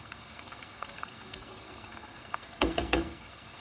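Chopped spring onion, celery and green pepper sizzling steadily in oil in a frying pan. A bit past two and a half seconds in come two sharp knocks close together, a spoon striking the pan as a second dollop of tomato purée goes in.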